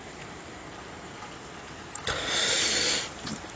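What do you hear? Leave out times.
Steady rain falling, an even hiss.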